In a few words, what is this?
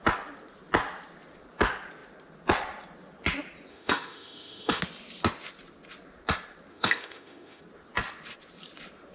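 axe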